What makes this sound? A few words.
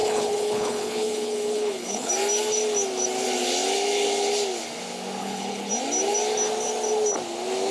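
wheel loader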